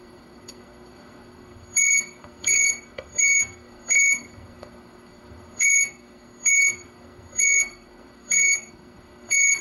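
Alarm control panel keypad beeping as keys are pressed: nine short, identical high-pitched beeps, four in quick succession and then, after a short pause, five more.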